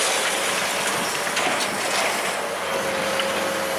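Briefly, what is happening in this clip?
High-reach demolition excavator's hydraulic crusher jaws breaking up the concrete floors of an apartment block: a continuous loud crunching and clattering of concrete and falling rubble.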